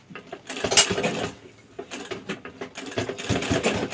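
Sewing machine: a few handling clicks and one sharp clack about half a second in. Then, about three seconds in, the machine starts stitching a jacket seam closed with a quick, even run of needle strokes.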